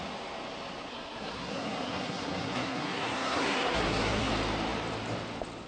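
A car driving past along a street: engine and tyre noise swell to their loudest about three and a half seconds in, then fade away.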